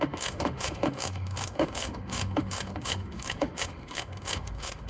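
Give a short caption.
Socket ratchet clicking in quick, even runs as it loosens a condenser fan motor mounting bolt.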